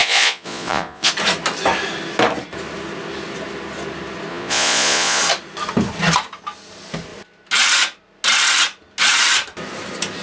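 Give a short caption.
Workshop sounds of tools and parts being handled, a hedge trimmer among them: many short knocks, clatters and rubs.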